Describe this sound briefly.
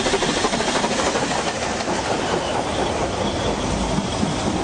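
Narrow-gauge steam locomotives working out of a tunnel, with exhaust, steam hiss and rail noise.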